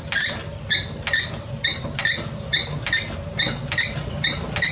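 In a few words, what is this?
potter's wheel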